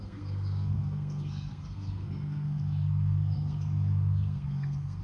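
A low, steady engine hum that gets a little louder partway through, with faint bird chirps above it.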